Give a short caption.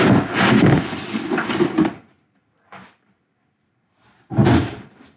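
A corrugated cardboard shipping case being opened by hand and the jersey boxes inside pulled out and stacked: an irregular run of cardboard scrapes, rustles and thuds with short silent gaps between.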